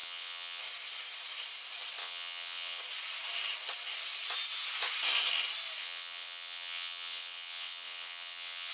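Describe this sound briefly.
A small table saw runs and cuts through short lengths of round, bark-covered branch, giving a steady high sawing noise.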